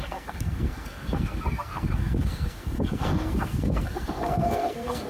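A chicken clucking in short calls among low thumps and rustling. Near the end a longer, steady call begins.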